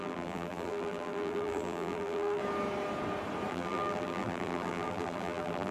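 Steady drone of heavy forge-shop machinery, with a hum of several steady tones and no hammer or press blows.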